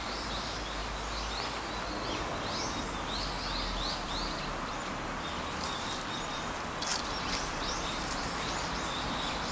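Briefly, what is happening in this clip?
Outdoor ambience of small birds chirping over and over, high and short, against a steady background hiss.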